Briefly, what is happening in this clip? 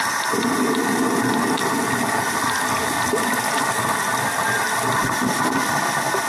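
Scuba diving heard underwater: a diver breathing through a regulator.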